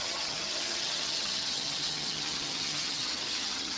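Several demolition-derby pickup trucks' engines running and revving together, their pitches drifting up and down under a loud, steady wash of noise.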